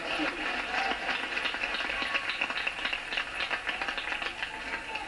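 A gym crowd clapping: a dense crackle of many hand claps that fades toward the end.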